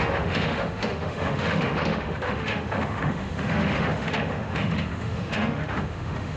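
Hitachi crawler excavator's diesel engine running steadily under load, with irregular metallic clanks and knocks as the boom and grapple work.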